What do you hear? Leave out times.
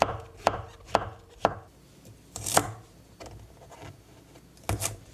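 Knife chopping on a wooden cutting board.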